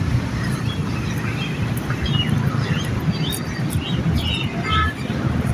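Birds chirping: a scattered run of short calls and quick little whistles, most of them in the middle of the stretch, over a steady low rumble of background noise.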